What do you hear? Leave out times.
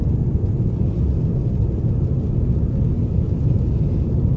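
Steady low rumble of a car's engine and tyres on a rain-wet road, heard from inside the cabin.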